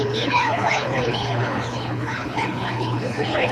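Children's voices chattering and calling out, over a steady low hum.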